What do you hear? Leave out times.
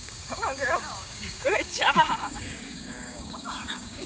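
A four-month-old puppy barking and yipping at a helper during bite-work training.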